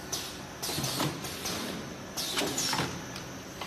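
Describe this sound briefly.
Paper cake cup forming machine running in cycles.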